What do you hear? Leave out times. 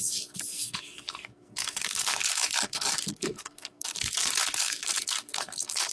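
Scissors snipping open foil trading-card packs and the foil wrappers crinkling and tearing as the cards are pulled out, in repeated bursts with short pauses.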